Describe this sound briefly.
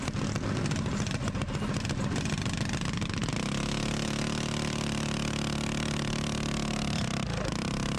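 Mini bike engines running and revving as a group rides together.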